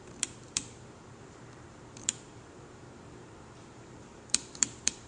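Sharp, short clicks of a small push-button being pressed: two near the start, one about two seconds in, and three in quick succession near the end. A faint steady low hum runs underneath.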